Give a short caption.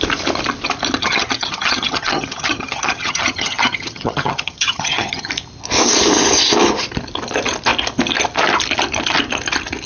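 Close-miked wet mouth sounds of eating soupy tteokbokki: slurping the thin sauce off a spoon and chewing the rice cakes, with several louder slurps spread through.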